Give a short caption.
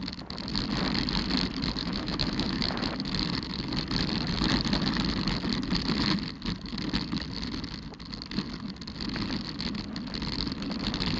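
Mountain bike descending a loose gravel and stone trail at speed. The tyres give a steady rumble over the stones, with frequent rattles and knocks from the bike, and wind buffets the microphone.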